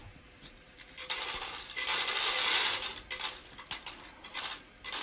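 Automatic pet feeder dispensing dry cat kibble: a dense rattle of pellets clattering into its plastic tray. It thickens about one and a half seconds in and eases off near the end.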